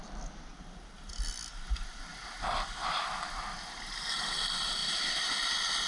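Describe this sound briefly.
Shallow sea water washing and lapping around a wader's legs.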